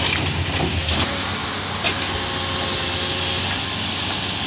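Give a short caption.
Heavy diesel engines of a dump truck and a Komatsu PC200 excavator running steadily, while soil and rocks slide out of the tipped steel dump bed with repeated clattering and thudding.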